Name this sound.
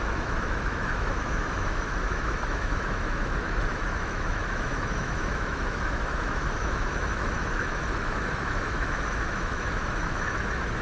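ambient noise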